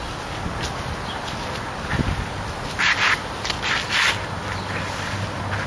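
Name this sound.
rustling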